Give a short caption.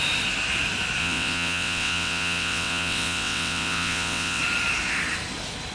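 Tap water rushing through a filter pump (water aspirator) into the sink, drawing suction for vacuum filtration through a Büchner flask: a steady hiss.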